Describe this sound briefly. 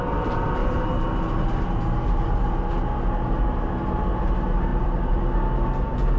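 Inside an electric bus travelling along a busway: a steady low rumble of tyres and road with the electric drive's whine holding a few steady tones that drift slightly in pitch.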